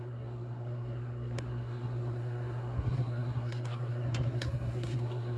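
A steady low mechanical hum, like shop ventilation or machinery, that swells a little about halfway through. Over it come a few light clicks of wires and terminal pins being handled in a plastic connector.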